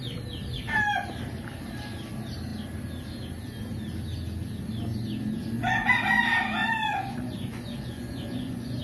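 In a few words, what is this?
rooster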